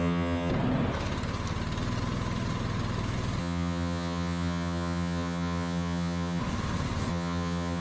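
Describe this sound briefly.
Snowdog Sport tracked power sled's small engine running steadily while the machine travels.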